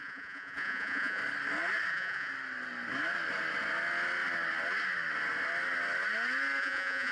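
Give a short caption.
Snowmobile engine running under the rider, its pitch rising and falling over and over as the throttle is opened and eased.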